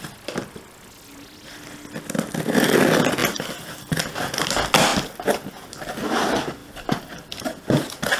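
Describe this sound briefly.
Cardboard box and plastic packaging being handled: irregular crinkling and rustling with scattered knocks and clicks.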